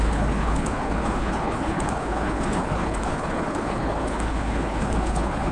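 Computer mouse clicking: a string of light clicks, often in quick pairs, a few each second at irregular spacing, as surfaces are picked one after another for a boolean subtraction. Under it runs a steady low hum.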